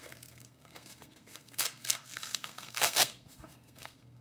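Cardboard shipping mailer being torn open by hand: a few short rips and crinkles, the loudest just over two and a half seconds in.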